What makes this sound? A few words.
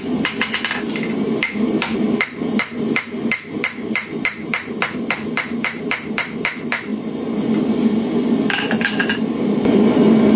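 hammer on anvil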